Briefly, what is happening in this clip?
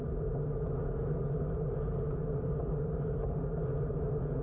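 Steady, loud rumble of wind and road noise on a camera riding along on a moving bicycle, unchanging throughout.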